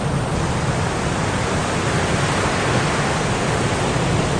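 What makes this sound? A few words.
rushing noise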